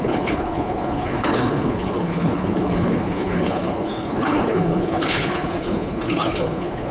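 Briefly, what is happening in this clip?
Background chatter with several short, sharp clinks of crockery and cutlery scattered through it.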